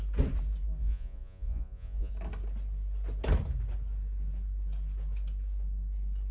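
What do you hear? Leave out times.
Class 323 electric train running, heard inside the carriage as a steady low rumble.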